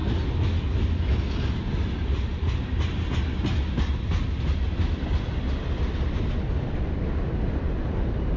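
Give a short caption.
Norfolk Southern train rolling past with a steady, loud rumble of wheels on rail.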